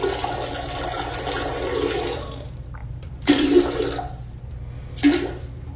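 A small dog urinating into a toilet bowl from the seat: a steady trickle splashing into the water for about three seconds, then three short spurts.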